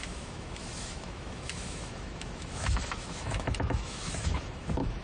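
A microfiber cloth wiping and rubbing over a car's dashboard touchscreen. It is faint at first, then gives a run of irregular short rubbing and brushing strokes in the second half.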